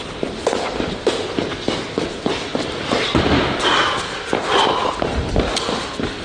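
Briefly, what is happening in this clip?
Heavy strongman sandbags and barrels thudding down onto the floor again and again during a timed loading run, between quick heavy footsteps.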